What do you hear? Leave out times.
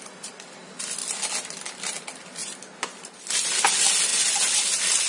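A spoon scraping soft cookie dough out of a bowl into a plastic piping bag that stands in a glass, with scattered light clicks.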